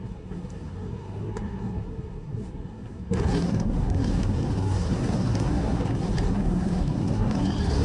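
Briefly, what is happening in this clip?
Car driving slowly, with a steady low rumble.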